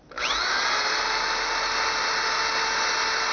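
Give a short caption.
Handheld power drill boring a hole through a boat's fiberglass transom.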